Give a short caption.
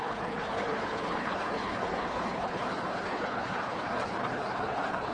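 Diesel engines of road-paving machinery, a Caterpillar motor grader among them, running steadily with a dense hum of engine tones.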